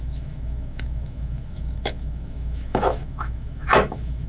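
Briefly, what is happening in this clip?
Genixx Products folding pocket knife being worked by hand: a few small metallic clicks.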